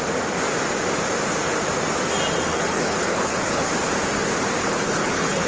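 Steady rushing noise of a waterfall close by.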